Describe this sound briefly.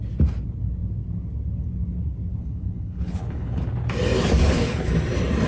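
Sony TC-K75 cassette deck under test after power-up.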